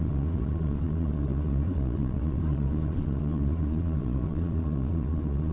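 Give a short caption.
Loud, steady cabin rumble of a Boeing 737-800 on final approach, its CFM56 jet engines and the rushing air heard from a seat behind the wing, running on unchanged as the plane reaches the runway.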